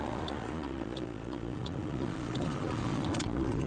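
Steady engine and road noise inside a moving car's cabin, a low hum, with a few faint clicks.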